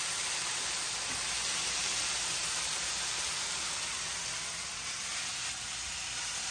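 Chipped chopped ham sizzling on a hot flat-top griddle as it heats up: a steady hiss.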